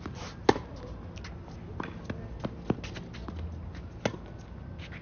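A series of irregular sharp clicks and knocks, the loudest a little under a second in, over a low steady background hum.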